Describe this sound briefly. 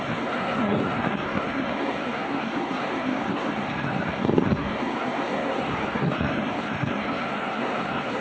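Steady hum and hiss of a stationary Choshi Electric Railway 2000-series electric train's onboard equipment running at the platform.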